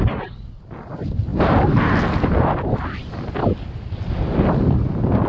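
Wind rushing over the helmet-mounted camera's microphone of a BASE jumper flying under an open parachute. It swells and fades in gusts: loud at first, dropping about half a second in, then rising twice more.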